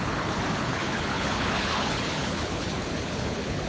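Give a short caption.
Ocean surf breaking and washing up a sandy beach: a continuous rush of waves.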